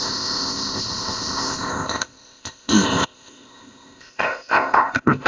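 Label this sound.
phone handling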